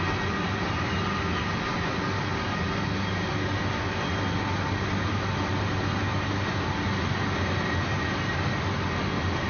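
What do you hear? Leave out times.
Fischer & Krecke gearless flexographic printing press running, a loud steady machine drone with a few faint steady tones above it.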